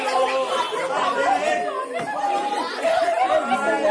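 Several people talking at once in a large hall, voices overlapping without a break.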